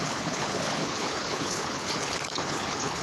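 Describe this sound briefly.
Steady rain falling, with a few sharp ticks over it.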